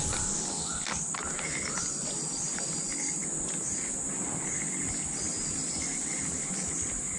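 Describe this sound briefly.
Steady high-pitched chirring of insects.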